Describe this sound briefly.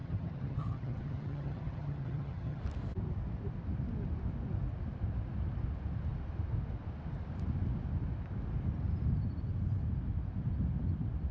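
Wind buffeting the microphone: a loud, uneven rumble, with a couple of brief ticks.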